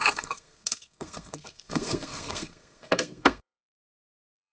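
Handling noises: irregular clinks and rustles of a magnet and the ferrocell's glass plates being moved by hand. The sound cuts off suddenly to dead silence about three and a half seconds in.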